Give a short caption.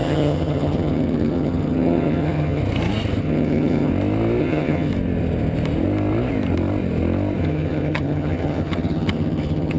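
Yamaha dirt bike's engine running on the helmet-camera bike, steady and low through most of it.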